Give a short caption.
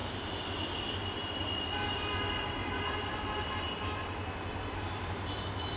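Diesel train running with a steady low rumble.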